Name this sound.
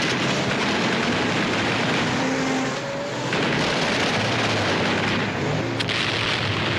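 machine gun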